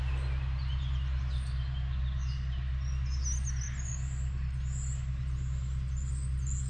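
Engine of a Multicar M24 small utility truck idling, a steady low drone. Small birds chirp high above it from about two and a half seconds in.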